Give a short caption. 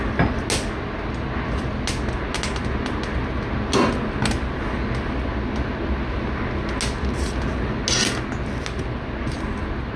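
Poblano peppers charring directly over a gas burner flame: a steady hiss with irregular sharp crackles and pops as the skins blister and blacken.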